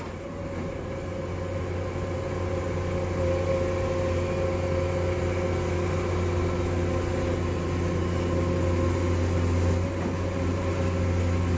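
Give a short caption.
Heavy diesel engines of mine equipment (a Komatsu PC200 hydraulic excavator working a mud pile, with a haul dump truck beside it) running steadily with a deep hum.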